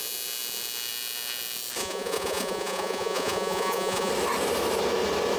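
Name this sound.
TIG welder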